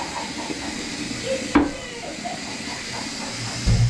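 Water sloshing in a paper-clogged toilet bowl as a gloved hand works in it, over a steady hiss, with a sharp knock a little before halfway and a low thump near the end.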